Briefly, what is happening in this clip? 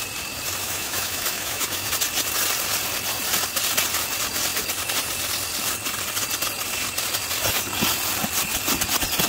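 Crinkling of a plastic bag and plastic gloves as hands scoop and shape food.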